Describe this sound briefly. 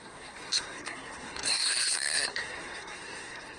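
Fishing reel's clutch ratcheting as line is pulled off, in two short buzzing bursts.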